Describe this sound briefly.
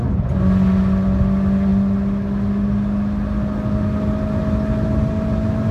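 Turbocharged Honda Jazz (GK) four-cylinder engine with a manual gearbox, heard from inside the cabin under hard acceleration.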